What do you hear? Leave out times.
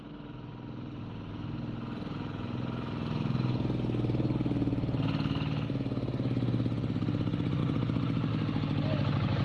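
Single-cylinder diesel engine of a two-wheel hand tractor pulling a trailer, running steadily.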